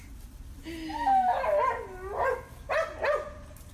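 A dog whining with a wavering, bending pitch for about a second and a half, then two short, sharp yips about three seconds in.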